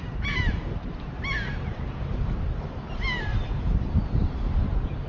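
Gulls calling: a few short, arched calls, the last and clearest one falling in pitch about three seconds in, over a steady low rumble of wind on the microphone.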